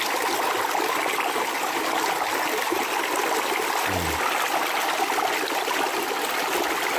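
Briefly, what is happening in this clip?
A shallow rocky stream running.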